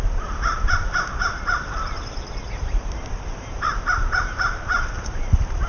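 A bird calls in two quick runs of repeated notes, about five a second, each run lasting just over a second, and gives a shorter run near the end. A steady low rumble runs underneath.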